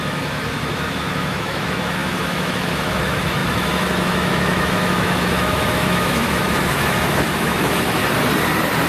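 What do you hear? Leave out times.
Class 158 diesel multiple unit's underfloor diesel engines running steadily as it pulls away from the station.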